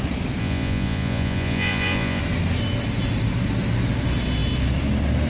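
Road traffic passing with a steady low rumble, and a brief car horn toot about one and a half seconds in.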